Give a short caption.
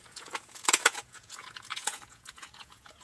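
Alaskan malamute gnawing a raw meaty bone: irregular sharp crunches and cracks of teeth on bone.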